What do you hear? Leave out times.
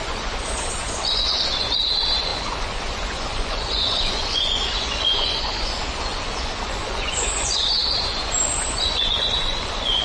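Small birds chirping faintly in the background.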